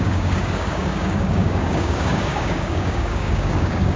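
Steady wind buffeting the microphone over the wash of churned sea water off the stern of a fishing boat under way, with a low steady rumble underneath.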